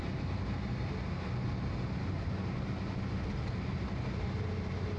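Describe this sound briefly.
Steady engine and road noise of a vehicle heard from inside its cab while driving.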